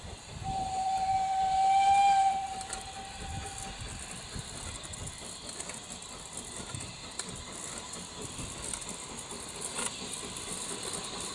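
Steam locomotive whistle blown once: one long, steady note lasting about three seconds that swells and then fades, over the locomotive's low rumble and hiss of steam. A few sharp knocks come near the end.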